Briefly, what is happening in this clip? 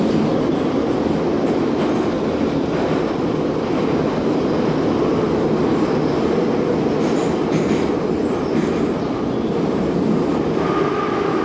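A 1974 Ezh3 metro train running at speed in the tunnel.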